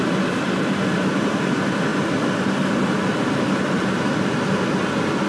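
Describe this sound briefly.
Steady car engine and tyre noise heard from inside the cabin while driving on a snow-covered road, with a low hum throughout.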